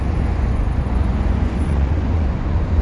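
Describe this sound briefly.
Steady road traffic noise: a continuous rush of passing vehicles with a strong low rumble.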